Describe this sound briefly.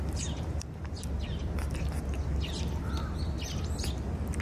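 A cat eating wet food from a metal dish at close range, with quick wet chewing and licking clicks.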